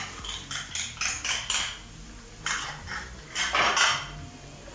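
Wooden spoon tapping and scraping against a small cup and a frying pan of pork stew: a run of irregular clicks and knocks, with a longer, louder noise about three and a half seconds in.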